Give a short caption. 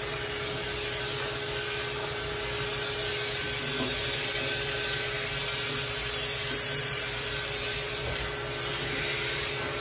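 Andis two-speed electric pet clipper buzzing steadily as it shears a Persian cat's coat, over the steady rushing of a clipper vacuum drawing the cut hair off the blade.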